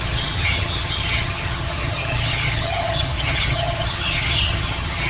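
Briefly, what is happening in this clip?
Small birds chirping again and again over a steady low rumble, with a few sharp clicks from a small knife cutting potatoes by hand.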